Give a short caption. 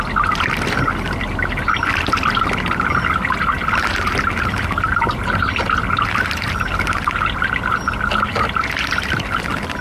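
A common starling bathing in a garden bird bath: a steady trickle of water with many short splashes scattered throughout as it dips and flicks water over itself with its wings.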